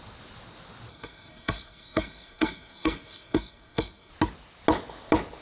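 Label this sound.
tool strikes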